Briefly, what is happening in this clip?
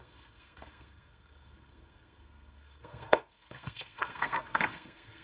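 Sheets of scrapbooking paper and folded cardstock being handled, slid and pressed flat on a plastic scoring board.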